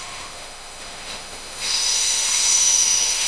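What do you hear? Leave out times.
Electric multiple-unit passenger trains running slowly through a railway station, wheels and rails rumbling.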